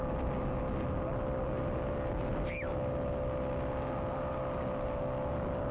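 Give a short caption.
Motorboat's engine running steadily at cruising speed, a constant drone with a steady whine, over rushing water from the hull and wake.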